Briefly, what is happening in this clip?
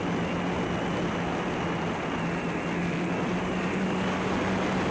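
Snowmobile engine running at a steady cruising speed on a trail: one constant hum with a dense rushing noise under it, loud and even throughout.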